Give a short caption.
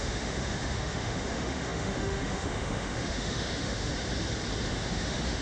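Steady, loud rush of a small river cascade tumbling white over boulders, close to the microphone.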